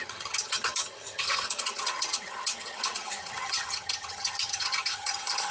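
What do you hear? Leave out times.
Irregular clicks, rattles and scrapes of old wires and metal parts being pulled and twisted loose by hand inside the wooden case of a vintage sinusoidal stimulator unit.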